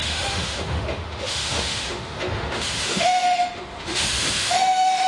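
Replica of Stephenson's Planet steam locomotive working slowly: its exhaust gives a slow beat of loud steam chuffs, about one every second and a half. A steady high tone, whistle-like, sounds twice: briefly about three seconds in, and longer near the end.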